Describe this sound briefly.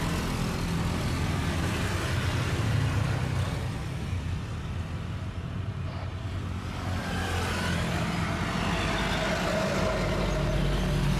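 Airbus A320 airliners' jet engines during landing and runway rollout: a loud, steady rush with a low hum beneath.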